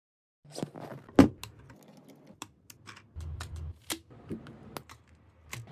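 Camera gear being handled: irregular sharp clicks, snaps and knocks of tripod leg locks and a RØDE shotgun microphone being clipped onto a camera's shoe mount. The clicks start about half a second in, and the loudest snap comes about half a second later.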